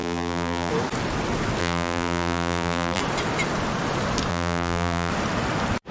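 Steady rushing of a big river's water, an even wash of noise, with a few faint light ticks about halfway through.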